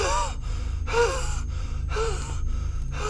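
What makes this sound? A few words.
gasping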